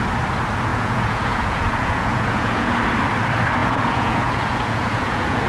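Steady outdoor background noise: an even low rumble with a hiss over it and no distinct events.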